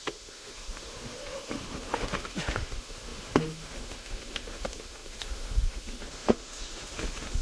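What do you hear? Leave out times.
Niner Jet 9 RDO mountain bike riding dirt singletrack, heard from the bike: tyres running over dirt and rock, many sharp clicks and rattles from the bike over bumps, and wind on the microphone.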